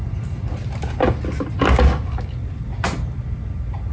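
A few knocks and clunks of the heavy statue being handled and worked onto its base, the loudest about two seconds in.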